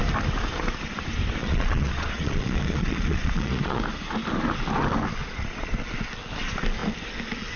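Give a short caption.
Mountain bike descending a dirt trail at speed: steady wind buffeting on a helmet-mounted microphone, with the tyres and bike rattling and knocking over the rough ground.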